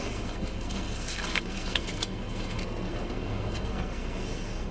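Car cabin sound: the engine runs with a steady low hum, and a few short, sharp noises come between about one and two and a half seconds in.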